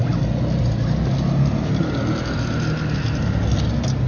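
Busy pedestrian street ambience: a steady low hum of traffic with footsteps on the pavement, and a child's kick scooter rolling close by near the end.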